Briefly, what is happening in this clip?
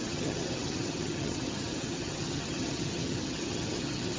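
Flood coolant spraying and hissing over a 6061 aluminium plate in a Haas CNC vertical mill as the spindle runs the tool path that chamfers the slot edges, with a steady low hum from the machine.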